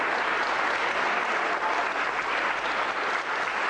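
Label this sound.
applause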